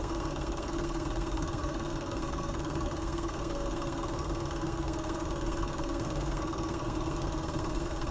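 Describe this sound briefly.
Home-movie film projector running, a steady mechanical motor hum that does not change.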